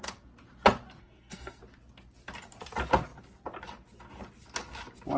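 Scattered sharp clicks and knocks from a screwdriver and screws being worked by hand while fastening the freezer fan motor back into a refrigerator. The sharpest click comes about half a second in, and a few more are spread through the rest.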